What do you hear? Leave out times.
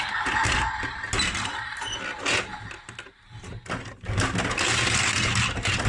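Plastic Lego Duplo bricks clattering and knocking as they tumble out of a toy garbage truck's tipping bin, over a steady mechanical whirr from the toy truck.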